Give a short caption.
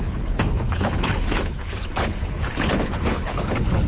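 Wind buffeting the microphone of a camera mounted on a sailing catamaran, over water splashing against the hulls. Frequent short clicks and knocks come from the rigging and lines and from the sailor moving across the trampoline during a tack.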